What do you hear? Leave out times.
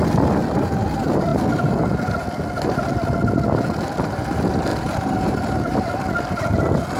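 Mountain bike rolling fast down a gravel dirt road: tyres rumbling over the loose surface and wind buffeting the handlebar-mounted microphone.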